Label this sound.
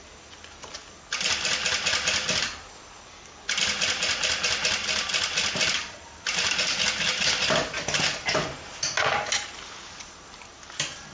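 sewing machine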